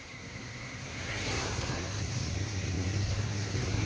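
A motor vehicle engine running, growing louder about a second in, over a steady rushing noise.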